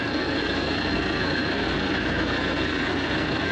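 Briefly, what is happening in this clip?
A motor running steadily.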